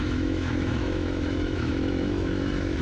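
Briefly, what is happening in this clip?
KTM 350 XCF dirt bike's single-cylinder four-stroke engine running under load, its revs rising and falling as it is ridden, with a few short knocks along the way.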